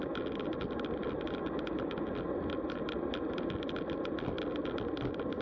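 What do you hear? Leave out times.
Steady rush of wind and tyre noise from a road bicycle being ridden, heard on the ride camera's microphone, with scattered light clicks.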